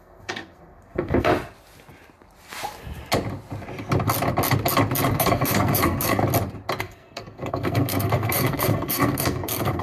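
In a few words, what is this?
hand tool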